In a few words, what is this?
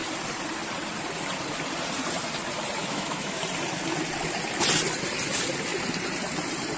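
stream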